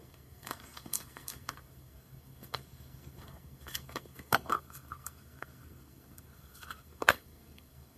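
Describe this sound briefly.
A small plastic tub being handled and opened: scattered clicks, taps and crinkles of hard plastic.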